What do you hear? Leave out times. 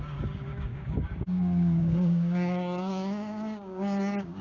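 Rally cars at full throttle, one after another: the engine note climbs and drops sharply with each gear change. The sound comes in several separate loud passes.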